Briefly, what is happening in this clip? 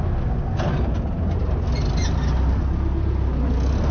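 Universal 650 tractor's four-cylinder diesel engine running steadily under load while ploughing, heard from inside the cab.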